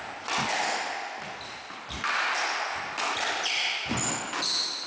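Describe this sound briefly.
Squash rally.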